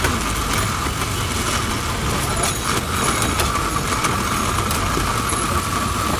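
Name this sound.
traffic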